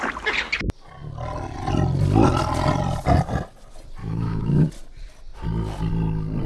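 A macaque calling briefly, then, after about a second, tigers growling and roaring: about four deep growls with short gaps between them, the last one sliding down in pitch near the end.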